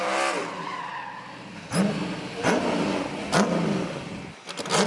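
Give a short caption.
V8-engined Nissan Skyline 'Hakosuka' drifting: the engine revs up and down again and again over tyre squeal.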